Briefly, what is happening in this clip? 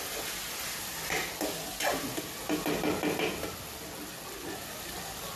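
Potatoes and cauliflower frying in a metal kadhai, sizzling steadily, while a metal spoon stirs them.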